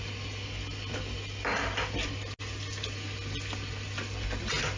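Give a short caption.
Tap water running steadily into a stainless steel sink, with a few brief clatters as metal gas-hob burner caps and burner heads are picked up, rinsed and set down against the sink.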